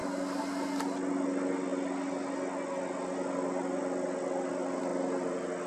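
A steady engine-like drone holding one constant pitch, over a hiss.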